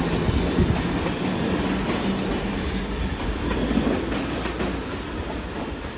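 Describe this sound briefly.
R46 subway train pulling out past the platform, its wheels clattering over the rail joints.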